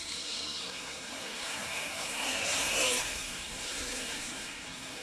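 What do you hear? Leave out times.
Racing motorcycles on a grass track, engines revving up and down and swelling as riders pass.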